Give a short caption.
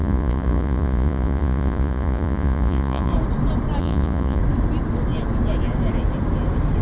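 Steady road and engine noise from a moving car.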